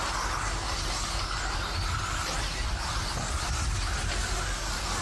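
Radio-controlled mini truggies racing on a dirt track, their motors whining up and down, over a steady low rumble. One sharp click about two seconds in.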